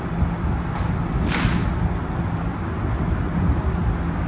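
Ryko Pulse touch-free car wash machinery running as a steady low hum and rumble, with a brief downward-sweeping hiss about one and a half seconds in.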